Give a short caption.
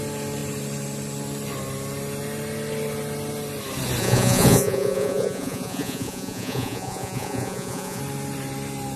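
Backpack petrol brush cutter running at high speed as it cuts grass, a steady engine note.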